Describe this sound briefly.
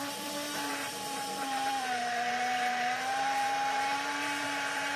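Electric motor and gearbox of a radio-control-converted 1/35 Sherman model tank running with a steady whine that dips and recovers slightly in pitch.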